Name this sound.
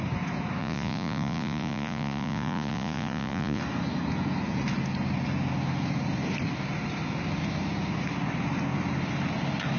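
fire truck engine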